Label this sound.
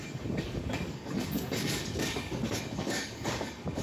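train wheels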